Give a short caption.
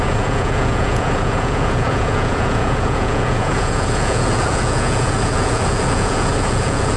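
Steady low diesel engine rumble with a slow, even throb, heard from inside a truck cab standing on a ferry deck.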